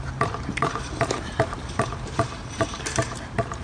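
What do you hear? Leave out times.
Stunt scooter clicking and clacking on tarmac as it is ridden and hopped.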